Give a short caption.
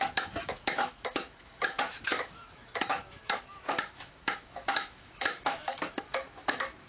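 Hand adze chipping and shaving a wooden djembe shell.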